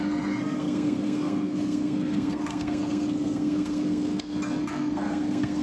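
Scrambled eggs cooking in a stainless steel skillet, stirred and scraped with a wooden spatula, with a few light knocks of the spatula on the pan. A steady low hum runs underneath and drops out briefly about four seconds in.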